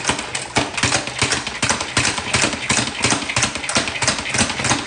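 OXO pump-action salad spinner being pumped: the plunger pressed down in rapid, even strokes, several a second, over a steady hum from the spinning basket of wet lettuce.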